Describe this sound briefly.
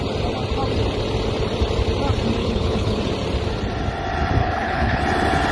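Indistinct voices of people talking over steady vehicle engine noise.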